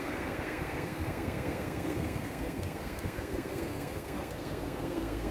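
Steady rumble of road traffic from an adjacent street, with a deeper low rumble building near the end.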